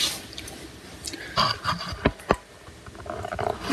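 Soft handling noises and clothing rustle as a person kneels down with the camera, with one sharp click about two and a half seconds in.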